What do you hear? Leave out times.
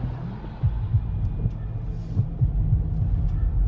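Car driving, heard inside the cabin: a steady low road rumble with irregular low thumps.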